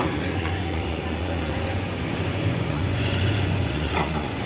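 Heavy diesel engines of coal dump trucks idling, a steady low hum. Two short knocks cut through it, one at the start and another about four seconds in.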